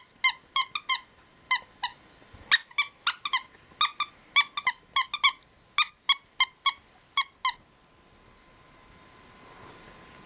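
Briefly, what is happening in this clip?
Squeaker in a plush dog toy being squeezed by hand.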